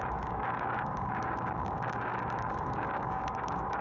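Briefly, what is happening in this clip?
Motorcycle cruising at a steady speed on a wet road, its engine running evenly under wind rushing over the microphone, with a steady high tone running through it.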